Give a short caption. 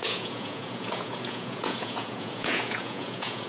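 Sticky clear-glue slime being squeezed and pulled apart by hand, squelching.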